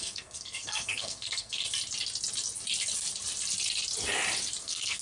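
Hot oil with cumin seeds sizzling in a steel pot, a soft hiss full of quick, irregular crackles and pops.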